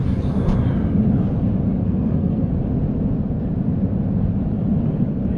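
Steady low whirring rumble of a ceiling fan.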